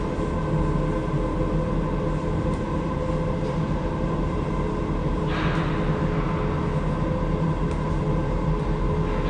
ambience within Schlossberg hill, at the elevator station
(PCM D-50, DPA4060)
Graz, Austria, 2 September 2012